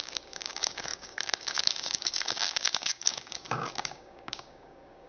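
A crinkly wrapper being torn and crumpled open by hand, a dense run of crackling that stops about three and a half seconds in, leaving only a few faint clicks.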